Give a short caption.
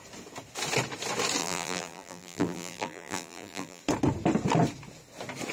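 Paper feed sacks crinkling and rustling while dry pig feed is scooped into buckets: an irregular run of rustles and small knocks.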